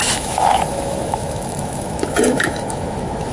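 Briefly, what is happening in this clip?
Steady background hiss with scattered light knocks and clicks of things being handled.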